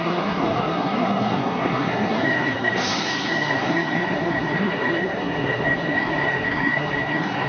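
Long Island Rail Road M7 electric train running away into the tunnel: a steady rumble of wheels on rail. A high, steady wheel squeal sets in about two seconds in and holds. A brief hiss comes about two and a half seconds in.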